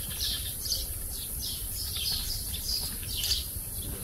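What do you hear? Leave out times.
Small bird chirping over and over.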